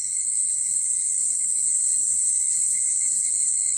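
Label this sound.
cicada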